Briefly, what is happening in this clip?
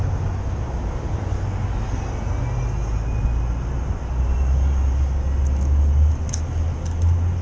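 Steady low rumble of outdoor street traffic.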